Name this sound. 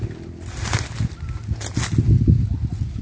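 rustling vegetation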